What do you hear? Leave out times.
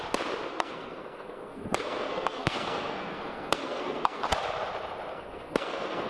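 Professional aerial fireworks display: shells bursting in rapid, irregular succession, dozens of sharp bangs over a continuous crackling.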